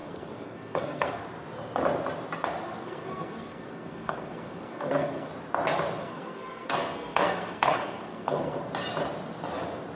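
Perforated metal skimmer stirring tomatoes and spice masala in a metal pot, knocking and scraping against the pot's sides at irregular intervals of about a second.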